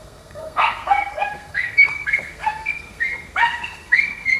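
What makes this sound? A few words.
dog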